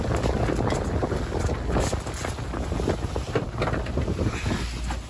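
Wind noise on the microphone over the steady low drone of a small boat's outboard motor and the rush of its wake, with short splashes and knocks scattered throughout.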